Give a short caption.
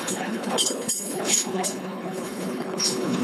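Scattered light metallic clinks and taps, several times, as nuts and a spanner are handled on the aluminium cylinder head of a small single-cylinder motorcycle engine being bolted up. A steady low hum runs underneath.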